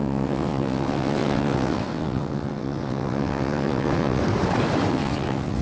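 Sea waves washing up the beach against the rocks, swelling about one and a half seconds in and again about four and a half seconds in, with wind buffeting the microphone.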